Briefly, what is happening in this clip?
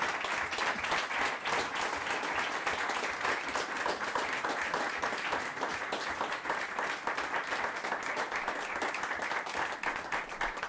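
Small audience clapping and applauding steadily after a poem.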